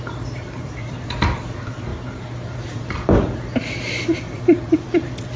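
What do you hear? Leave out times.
Siberian husky mouthing a man's hand.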